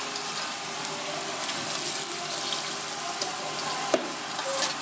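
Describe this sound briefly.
Egg frying in hot oil in a steel wok, sizzling steadily.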